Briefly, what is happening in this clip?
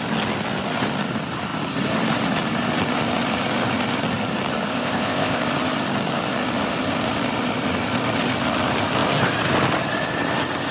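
Kymco MXU 300 quad's engine running while riding, over a steady haze of wind and road noise.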